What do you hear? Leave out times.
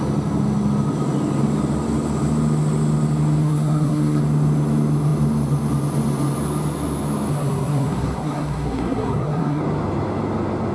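Renfe Class 599 diesel multiple unit pulling out and accelerating past, its diesel engines running under load with a steady low drone whose pitch shifts in steps, and a faint high whine over it.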